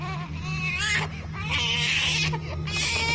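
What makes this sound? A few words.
baby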